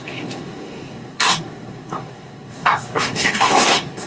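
Handling noises: short rustles and bumps as paper cards and gift items are moved about, one about one and a half seconds in and a quick run of them near the end, the last the loudest.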